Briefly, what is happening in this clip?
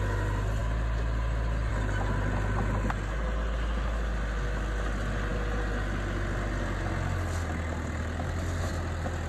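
Heavy diesel engine of earthmoving machinery running steadily, a loud low drone that swells and eases slightly now and then as the load changes.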